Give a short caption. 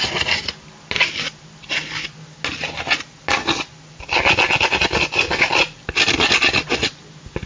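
A metal-tipped pick scraping and crumbling pressed eyeshadow out of a palette's pans.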